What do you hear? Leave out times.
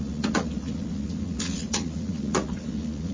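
A steel ladle scraping and knocking against a pressure cooker and bowl as thick pea-and-potato chola is scooped out: a handful of faint, irregular clinks over a steady low hum.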